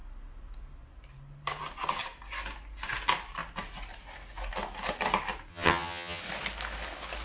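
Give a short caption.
Clear plastic parts bag crinkling and rustling as it is handled and opened.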